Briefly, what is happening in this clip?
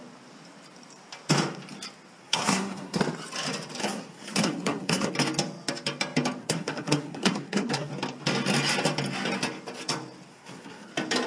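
Thin sheet-steel computer case being handled and pulled apart.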